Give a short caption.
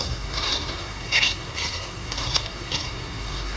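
Close-miked eating: chewing of rice and eggplant sambal.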